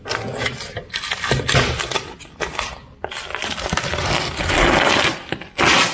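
Dry scratchy scraping and tearing sounds in irregular bursts, from close hand work along the edge of a wooden ceiling beam where it meets the painted ceiling. The loudest burst comes near the end.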